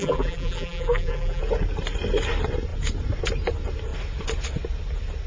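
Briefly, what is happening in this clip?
Underwater sound: a steady low rumble.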